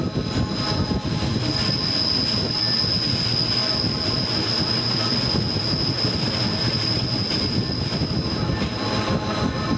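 Rhaetian Railway Bernina line train's wheels squealing on a curve: a steady high-pitched squeal over the loud rumble of the wheels on the rails.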